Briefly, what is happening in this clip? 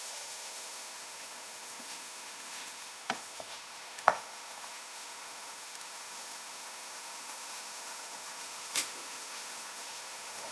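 Paprika-seasoned chicken breast pieces sizzling steadily in oil in a nonstick pan, with scattered knocks and scrapes of a wooden spatula stirring them.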